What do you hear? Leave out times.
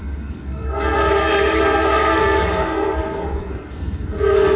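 Amtrak diesel locomotive's air horn sounding a multi-note chord in the grade-crossing pattern: two long blasts, a short one and a long one.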